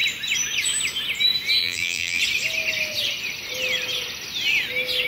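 Dawn chorus: several birds singing at once, a dense run of quick down-sweeping chirps and trills. From about halfway in, a low, steady note repeats roughly once a second beneath them.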